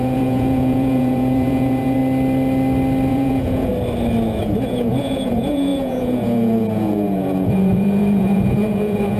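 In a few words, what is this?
race car engine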